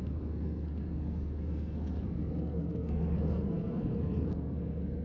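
Steady low rumble of an Airbus A320-200 cabin in cruise: engine and airflow noise heard from a passenger seat, swelling slightly about three seconds in.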